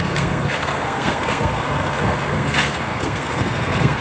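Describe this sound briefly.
Leyland truck's L10 diesel engine running with a steady low drone as the truck moves slowly off, with wind buffeting the microphone.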